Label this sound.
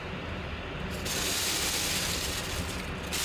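plastic bag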